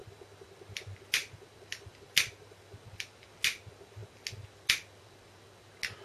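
A jet-flame lighter clicking about nine times, sharp single clicks at uneven intervals, as it is lit again and again to shrink heat-shrink tubing.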